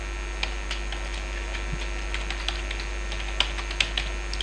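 Computer keyboard typing: irregular, light keystroke clicks while code is entered, over a steady low electrical hum.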